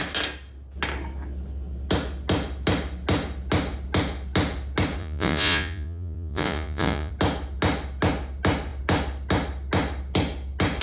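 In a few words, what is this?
hammer on anvil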